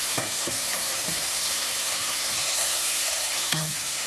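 Steady sizzle of food frying in hot oil on the stove, with a few light clinks of a spoon against the pan.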